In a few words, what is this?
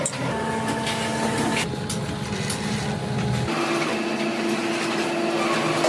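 factory machinery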